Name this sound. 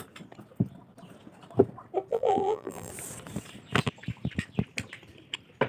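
chicken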